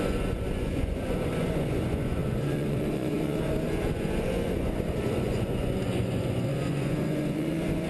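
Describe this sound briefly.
Snowmobile engine running under way, heard from the rider's seat, its pitch following the throttle.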